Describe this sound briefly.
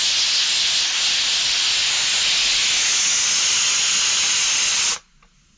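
Loud, steady hiss of cooking steam.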